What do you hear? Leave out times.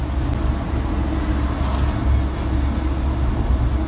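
Steady low drone of a car's engine and tyres at cruising speed, heard from inside the cabin.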